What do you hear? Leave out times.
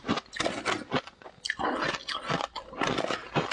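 Metal spoon scraping and mashing shaved ice mixed with matcha powder in a glass bowl: a dense, continuous run of crunching, crackling scrapes with a few short lulls.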